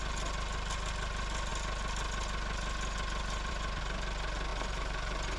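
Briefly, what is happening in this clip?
Wheeled loader's diesel engine running steadily at a low idle while the machine works with its forks.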